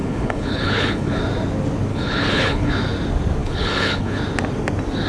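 Someone breathing fast and audibly close to the microphone, a paired in-and-out breath about every second and a half. A steady low hum runs underneath.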